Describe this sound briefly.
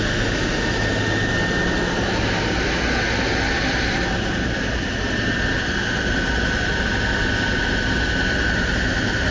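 Wheel repair lathe cutting a wheel: a steady high machine whine over a low rumble, its pitch shifting slightly as the cut goes on.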